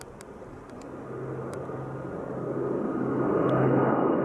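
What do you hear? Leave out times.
Jet noise from a pair of F/A-18 Hornets' twin turbofan engines.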